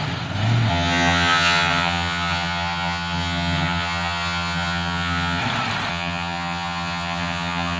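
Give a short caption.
Nissan GQ Patrol's engine working through a muddy, water-filled rut, its pulsing note growing steadily louder under load.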